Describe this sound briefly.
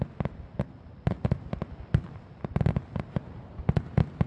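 Aerial fireworks shells bursting in rapid succession, a dense run of sharp bangs and crackles.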